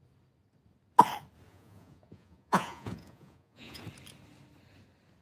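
A person coughing twice, about a second and a half apart, the first cough the louder, followed by fainter shuffling about a second later.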